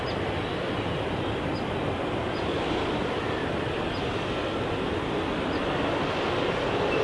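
Jet airliner engine noise: a steady rushing sound that grows slightly louder toward the end as the aircraft comes closer.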